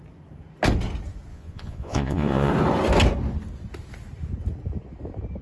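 Volkswagen Transporter van door being worked: a sharp bang about half a second in, then a sliding rumble that ends in a slam.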